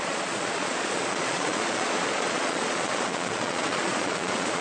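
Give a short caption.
Heavy surf from a typhoon swell breaking and washing in: a loud, continuous rush of water, with wind on the microphone.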